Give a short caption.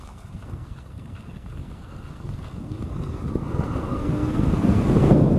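Electric motor of a high-powered DIY e-bike whining up in pitch as it accelerates, with tyre and wind noise building and getting louder.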